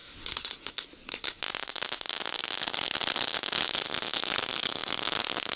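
Knetterlint, a Dutch category 1 crackling-ribbon firework, going off: separate sharp cracks at first, then about one and a half seconds in it breaks into a dense, continuous rapid crackle.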